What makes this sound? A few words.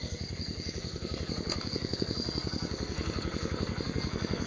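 engine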